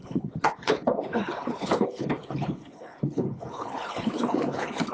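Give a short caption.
Water sloshing and slapping against a boat's hull in choppy sea, in irregular splashes.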